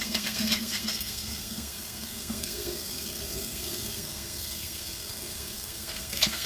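Kitchen tap running steadily into the sink while dried Great Northern beans are rinsed, with a few brief knocks near the end.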